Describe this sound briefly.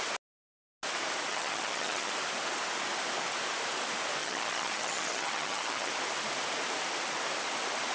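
Shallow rocky rainforest river rushing steadily over and between boulders.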